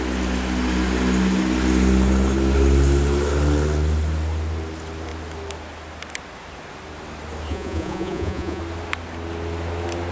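A car engine pulling under load, heard from inside the car with a deep drone. Its pitch rises over the first four seconds, eases off about five seconds in, and climbs again near the end. A few sharp clicks come in the quieter middle part.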